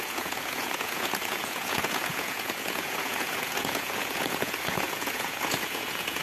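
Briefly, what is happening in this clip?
Steady rain falling, an even patter of many drops.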